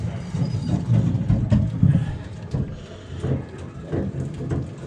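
Boat's Detroit Series 60 diesel engine running steadily at idle, a low rumble, with a few knocks and rustles from a fish being unhooked on deck.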